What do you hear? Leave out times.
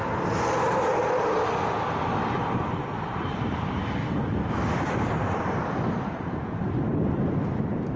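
Jet engine noise from a Boeing 777-300ER's twin GE90 turbofans as the airliner lands just past the microphone.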